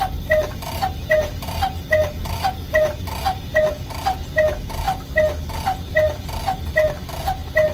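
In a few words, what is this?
cuckoo clock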